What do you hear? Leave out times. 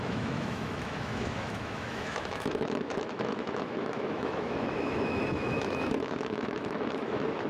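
Aerial fireworks show: a dense, continuous crackle of bursting shells with many sharp bangs throughout.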